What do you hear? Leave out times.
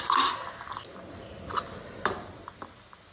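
A metal spoon stirring a wet mix of raw prawns, chopped onion, tomato and spice powders in a stainless steel bowl.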